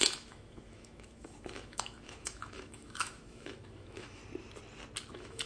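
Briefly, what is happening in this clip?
Close-miked eating of chicken wings dipped in ranch.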